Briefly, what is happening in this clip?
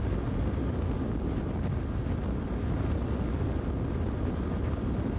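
Heavy wind rush on the microphone at motorcycle top speed, over the steady drone of the Honda X-Blade's single-cylinder engine held at full throttle.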